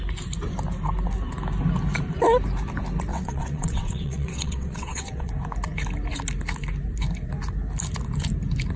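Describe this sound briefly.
Young macaque monkey chewing peeled lychees, with wet, clicking mouth and lip-smacking sounds.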